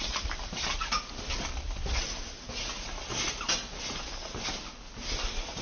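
Footsteps on a floor strewn with debris: irregular faint scuffs and clicks, over the low rumble of a handheld camera being carried.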